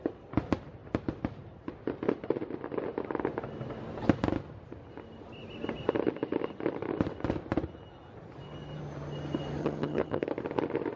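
Aerial fireworks going off: a dense run of sharp bangs and crackling from bursting shells, with the loudest report about four seconds in.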